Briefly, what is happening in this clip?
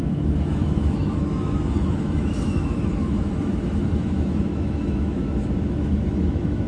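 Boeing 737-800's CFM56-7B jet engines idling, heard inside the passenger cabin as a steady hum and low rumble with a few constant tones.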